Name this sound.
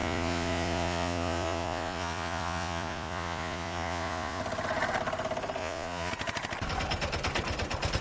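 toy vehicle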